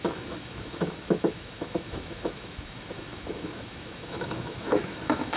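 Seam ripper cutting a slit through felt fabric between buttonhole stitches: faint, irregular scratchy snips and small clicks, a few sharper clicks near the end.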